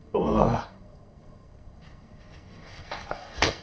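A man clearing his throat once, about half a second in, with a sound that drops steeply in pitch as he reacts to the burn of a Carolina Reaper pepper. A brief, sharp noise follows near the end.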